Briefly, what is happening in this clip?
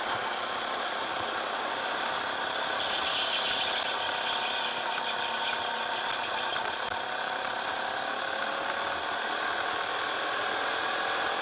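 Rental go-kart engine running hard on track, its pitch rising and falling with the throttle through the corners and straights.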